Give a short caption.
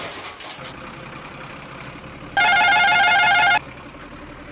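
Truck engine running and revving.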